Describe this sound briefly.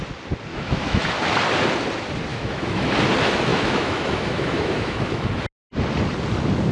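Wind buffeting the microphone over waves and water rushing past the hull of a sailboat under sail in a fresh breeze.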